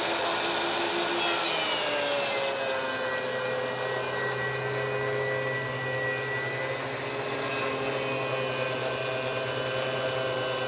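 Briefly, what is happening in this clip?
DeWalt DW735 thickness planer with a helical carbide cutterhead running steadily and planing a board.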